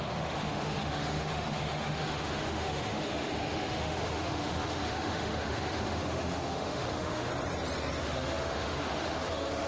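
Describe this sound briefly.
Belarus tractor's diesel engine running steadily while it pulls a trolley heavily loaded with sugarcane.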